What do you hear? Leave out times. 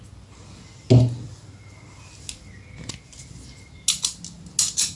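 Small steel parts of a lathe chuck jaw and a hex key being handled on a bench.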